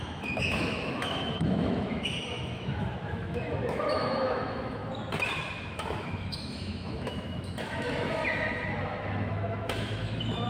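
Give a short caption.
Background chatter of many voices in a large, echoing sports hall. Sharp knocks of badminton rackets hitting a shuttlecock come at irregular intervals, with two louder hits late on.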